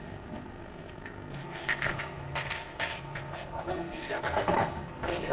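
A city bus engine idling with a steady low hum, its pitch shifting slightly about a second in. From the middle on there are people talking in the cabin, and a sharp knock near the end is the loudest sound.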